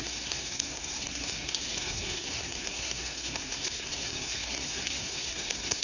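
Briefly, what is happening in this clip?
Shielded metal arc (stick) welding with an E7018 electrode at 135 amps: the arc gives a steady, unbroken sizzling crackle as the root pass of a horizontal groove joint is laid.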